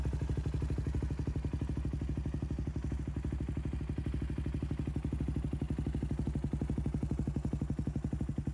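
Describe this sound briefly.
Yamaha WR250X's 250 cc single-cylinder four-stroke engine idling steadily through an FMF aftermarket silencer.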